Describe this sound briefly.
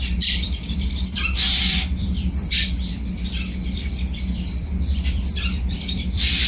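Many short chirps and calls from several small wild songbirds, scattered throughout, some in quick runs, over a faint steady low hum.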